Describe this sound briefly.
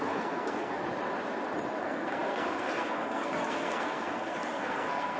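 A tram creeping slowly out of a depot hall: a steady background rumble with a thin, steady high tone and a few faint clicks.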